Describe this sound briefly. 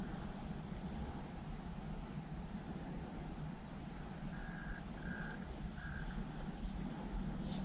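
Steady, high-pitched chorus of insects.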